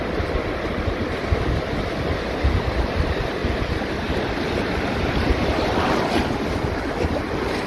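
Water sloshing and lapping at the surface close to the microphone as a hand holds a fish in the water and releases it; a steady splashing noise that swells a little about five and a half seconds in.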